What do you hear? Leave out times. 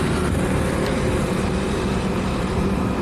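Road traffic on a highway: cars, trucks and motorcycles running past.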